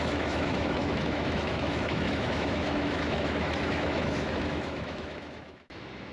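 A train running: a steady loud rumble and rush with a faint engine hum. It fades about four and a half seconds in and cuts off sharply shortly after, leaving quieter background noise.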